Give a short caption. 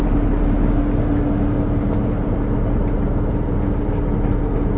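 Class 47 diesel-electric locomotives with their Sulzer twelve-cylinder engines running, hauling a passenger train past.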